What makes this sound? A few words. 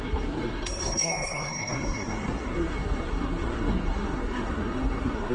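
bicycle bell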